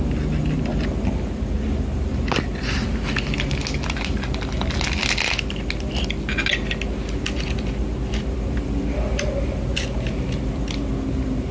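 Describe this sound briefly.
Small clicks and taps of a steel jigsaw blade being handled and fitted into the blade clamp of a Black+Decker jigsaw that is not running, with light rustling.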